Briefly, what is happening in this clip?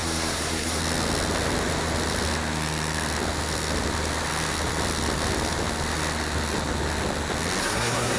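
Onboard sound of a radio-controlled model plane's motor and propeller, heard from a camera on the airframe.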